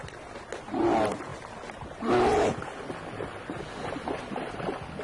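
Brown bear roaring twice: two short, loud calls about a second and a half apart, over a steady rush of water.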